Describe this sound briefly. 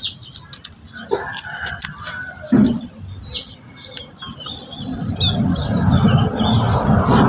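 Birds chirping in the background over small scattered clicks of hand work.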